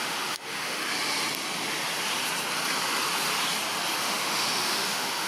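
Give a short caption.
Steady, even outdoor hiss of forest ambience.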